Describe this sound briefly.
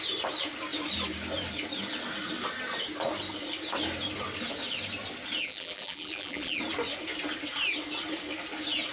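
Birds chirping throughout in many short, quick downward chirps, over a steady low hum.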